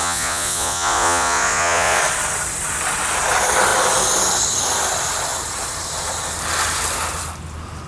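Water spraying onto a motorcycle as it is rinsed down, a steady hiss that swells and dips as the spray moves over the bike, then stops near the end.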